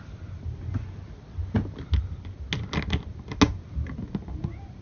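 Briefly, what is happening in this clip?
Plastic Lego bricks clicking and clattering as small pieces are picked out of a bin of loose bricks and set onto a baseplate: scattered light clicks.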